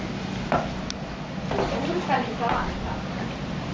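Footsteps on stone steps, a sharp step about once a second, the loudest near the start, over a steady low hum. Faint distant voices come in around the middle.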